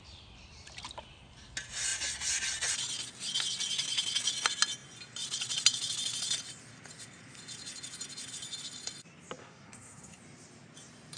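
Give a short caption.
Wire brush scrubbing rust off a steel shovel blade: long rasping strokes.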